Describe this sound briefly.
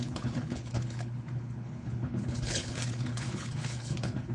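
A paper microwave-popcorn bag crinkling and rustling as it is shaken out, with popped popcorn tumbling into an enamelware roasting pan. The rustles come in irregular short crackles over a steady low hum.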